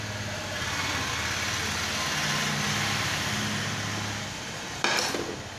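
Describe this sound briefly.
A motor vehicle running by.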